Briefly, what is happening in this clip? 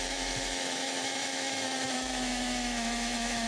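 Traxxas T-Maxx's single-cylinder, air-cooled nitro glow engine running.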